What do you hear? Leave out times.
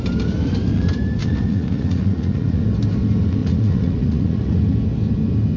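Boeing 737-800's CFM56-7B jet engines heard from inside the cabin, a steady low rumble as the airliner taxis onto the runway.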